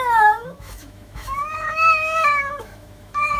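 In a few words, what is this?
cat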